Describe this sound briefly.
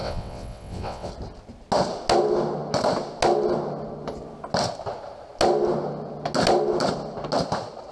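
Pistol shots fired in rapid strings with short pauses between, heard close up from the shooter's position. Some shots ring out briefly after each crack.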